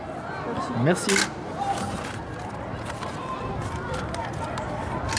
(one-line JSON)
{"title": "Salle d'étude, Segpa, collège de Saint-Estève, Pyrénées-Orientales, France - Vente des pains au chocolat à la récréation", "date": "2011-03-17 15:11:00", "description": "Preneuse de son : Justine", "latitude": "42.71", "longitude": "2.84", "altitude": "46", "timezone": "Europe/Paris"}